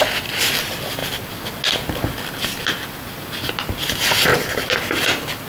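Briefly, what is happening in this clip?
A square of origami paper being folded and creased by hand: scattered crinkles and rustles.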